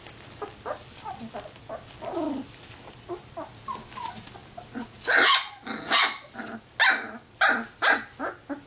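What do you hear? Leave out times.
Young puppies yipping.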